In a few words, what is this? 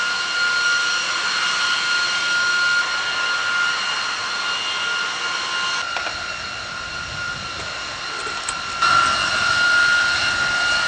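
jet engine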